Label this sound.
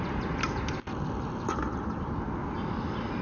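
ambient noise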